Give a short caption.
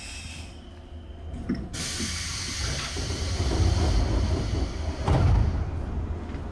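Pneumatic doors of a JR 103 series electric train closing at a station stop.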